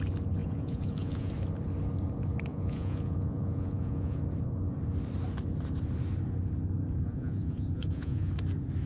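Steady low rumble with small clicks from fishing line and a soft-plastic lure being handled as a new lure is tied on, and a sharp snip about eight seconds in as scissors cut the tag end of the line.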